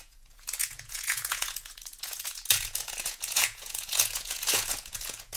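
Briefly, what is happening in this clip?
Foil wrapper of a Magic: The Gathering set booster pack crinkling in the hands and being torn open, in a run of crackly rustles with a few sharper rips.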